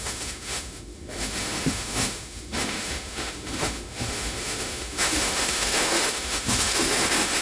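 Crinkly plastic wrapping rustling as it is handled and pushed into a handbag as stuffing. The rustling comes in uneven spells and is loudest in the second half, over a faint steady hum.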